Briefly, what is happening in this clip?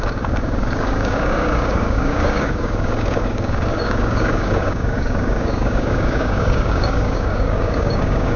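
Off-road motorcycle engine running as the bike rides along a dirt trail.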